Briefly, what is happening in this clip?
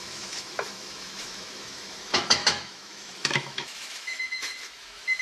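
Diced pancetta sizzling in a cast-iron skillet while a wooden spatula stirs it, with irregular clicks and scrapes of the spatula on the pan.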